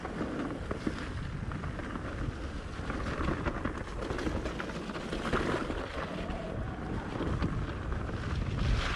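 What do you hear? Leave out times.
Wind buffeting the microphone and tyres rumbling over a dirt trail as a Propain Ekano electric mountain bike is ridden downhill. The bike rattles and knocks over bumps throughout.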